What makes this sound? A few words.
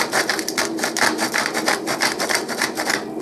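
salt shaker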